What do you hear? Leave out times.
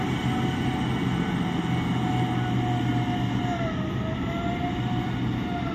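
Mining haul dump truck running past: a steady low engine rumble with a high drivetrain whine.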